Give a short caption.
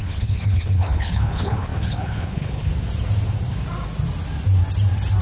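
A caged sogon songbird singing.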